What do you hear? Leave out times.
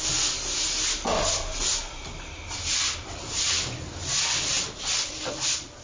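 An electric motor runs steadily with a high whine.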